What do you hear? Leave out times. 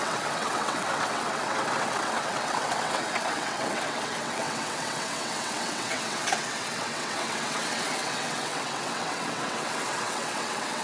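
Tri-ang or Lima model trains running on the layout's track.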